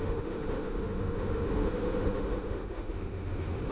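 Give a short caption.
Kawasaki inline-four motorcycle engine under way, its exhaust note rising and falling as the rider opens and eases off the throttle.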